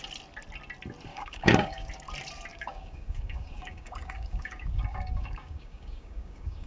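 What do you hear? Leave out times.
Soapy water being splashed from a metal basin onto a man's head and face.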